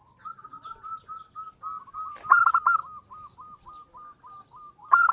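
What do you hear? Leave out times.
Female zebra dove calling.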